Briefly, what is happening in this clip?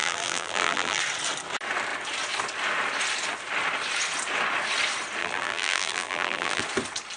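Freshwater snails being scrubbed by hand in a plastic bowl of water, their shells clattering and clicking against each other amid sloshing water.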